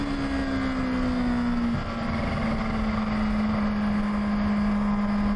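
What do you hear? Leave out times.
Kawasaki Ninja H2's supercharged inline-four engine running at speed.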